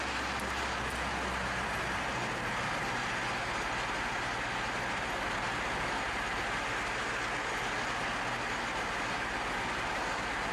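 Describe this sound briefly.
A vehicle's engine running and its tyres rolling slowly over a dirt and gravel track, heard from inside the cab as a steady noise.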